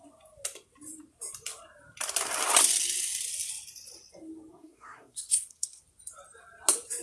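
A small toy car rolls off a board ramp and across rough concrete, its wheels making a rushing rattle for about a second, around two seconds in. Scattered clicks and taps of toy cars being handled and set on the ramp come before and after it.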